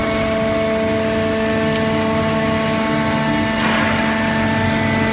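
Automatic horizontal hydraulic baler running: a steady machine hum with several held whining tones, and a brief hissing rush about three and a half seconds in.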